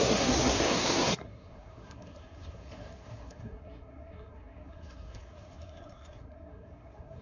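A loud, steady rushing hiss that cuts off suddenly about a second in, leaving only a faint low rumble.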